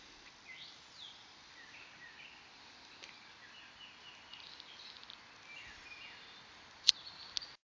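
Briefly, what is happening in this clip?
Birds chirping in short repeated calls, over a faint steady high whine.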